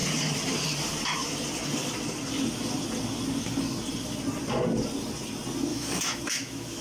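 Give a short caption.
Kitchen tap running into a stainless steel sink as plastic water bottles are rinsed and filled, with a few sharp knocks of bottles and dishes against the sink.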